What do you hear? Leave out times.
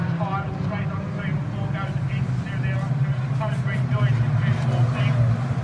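A pack of banger race cars lapping the oval track together, their engines blending into one steady, continuous noise.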